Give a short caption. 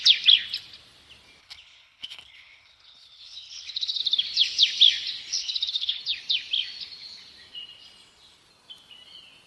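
A songbird singing.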